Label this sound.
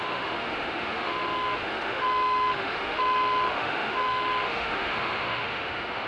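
reversing alarm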